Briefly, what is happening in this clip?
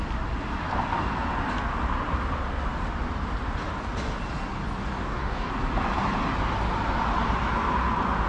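City street traffic: a steady hum of passing cars and motor traffic.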